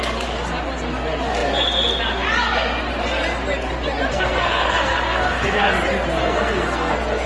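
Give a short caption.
Many high-pitched girls' voices calling and shouting over one another in a large, echoing gym during a volleyball rally.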